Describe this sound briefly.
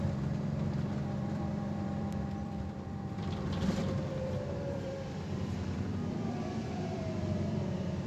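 MAN Lion's City bus on the move, heard from inside the passenger cabin. A steady engine drone runs under a whine that rises and falls as the bus speeds up and slows.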